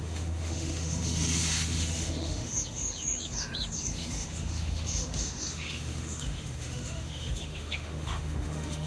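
Backyard birds calling, with short high chirps scattered all through, over a faint steady low hum.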